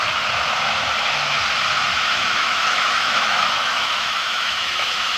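Steady, even hiss of outdoor street ambience beside a road, with no distinct events.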